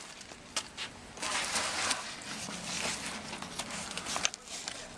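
Nylon backpack fabric rustling and scraping as hands dig into a pocket and pull out a small trigger-reset tool, with a few light clicks of handling.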